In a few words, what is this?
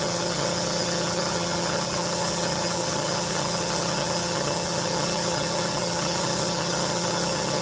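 air compressor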